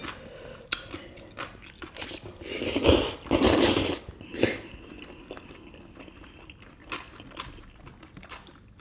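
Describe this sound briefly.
Close-up eating sounds: chewing and chopsticks clicking against dishes.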